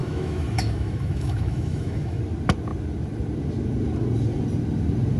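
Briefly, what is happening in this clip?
Metal spoon clinking against a stainless steel cup as drink ingredients are stirred.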